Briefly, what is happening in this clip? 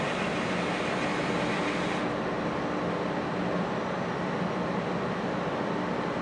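Automated bottle measurement machine running with a steady hum.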